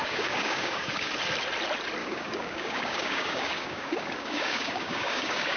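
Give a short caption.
Bow wave of the sail training schooner STS Malcolm Miller under sail in light wind, heard from the lee quarter.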